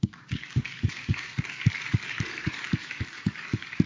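Audience applauding, with one pair of hands clapping close to the microphone in loud, even claps about four a second.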